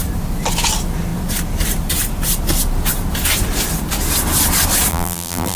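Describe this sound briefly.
A brush scrubbing and dabbing a wax-in-white-spirit release coat onto a plastiline sculpture.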